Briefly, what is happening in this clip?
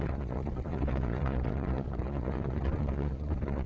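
Strong wind buffeting the microphone, over heavy storm surf breaking against a sea wall.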